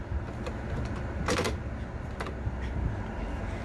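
A motorhome's gasoline engine idling, heard from the driver's seat as a steady low rumble. A short high-pitched sound cuts in briefly about a second in.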